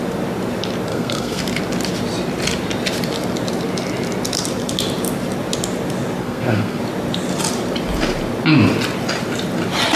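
A person chewing a crispy breaded fried chicken wing, with small scattered clicks and crackles over a steady low hum. There is a short louder sound near the end.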